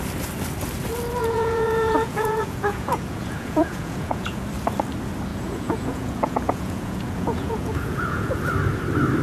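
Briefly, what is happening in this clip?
Silkie chickens clucking.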